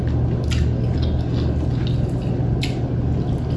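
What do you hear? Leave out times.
Close-miked chewing: soft, wet mouth sounds with a few faint short clicks, over a steady low hum.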